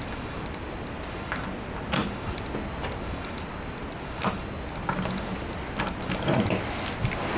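Wooden burr puzzle pieces clicking and knocking against each other as they are slid and fitted into place by hand. There are a few scattered sharp clicks, the loudest about one and a half seconds in, then a quicker run of knocks near the end.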